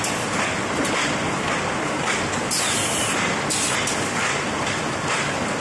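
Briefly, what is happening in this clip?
Automatic corrugated-carton folding, gluing and stitching machine running in production: a steady mechanical din with a dense run of sharp, irregular clacks as the board sheets are fed and carried through.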